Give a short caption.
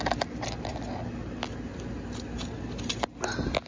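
A spiral metal stake striking and scraping the shattered plastic and glass pieces of a Samsung SGH-A837 flip phone on concrete: irregular sharp clicks, cracks and crunching. A steady low hum runs underneath.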